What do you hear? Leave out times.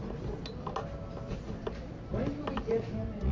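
Guitar tuning machines being turned by hand to wind a string onto a short tuner post, giving scattered small clicks and ticks.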